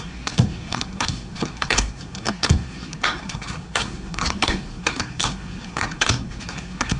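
Playing cards from a Bicycle Ghost Deck dealt one at a time onto three piles on a wooden table, each card landing with a light tap, about two to three taps a second.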